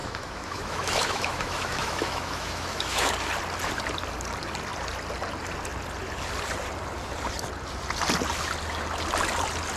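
River current rushing steadily around the wading angler, with a few short splashes from a hooked sockeye salmon thrashing at the surface as it is brought to the net.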